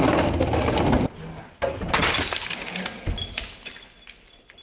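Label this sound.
skateboard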